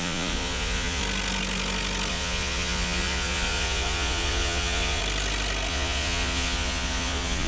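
A forklift's engine running steadily as the forklift is driven along, a low engine drone.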